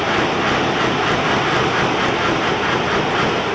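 A heavy lorry's engine and exhaust running loud as it pulls past, starting to fade near the end.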